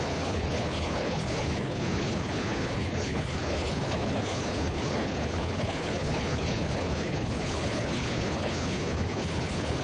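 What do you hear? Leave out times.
Passenger train crossing a steel truss bridge, heard from the coach's open window: a loud, steady rumble and clatter of the wheels on the rails.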